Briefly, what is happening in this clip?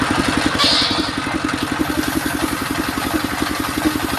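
Stationary engine running steadily with a fast, even pulse, belt-driving a table circular saw, while the saw blade rips mahogany planks.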